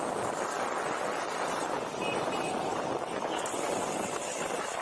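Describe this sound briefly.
Skate wheels rolling steadily over a road surface, a continuous gritty rolling noise.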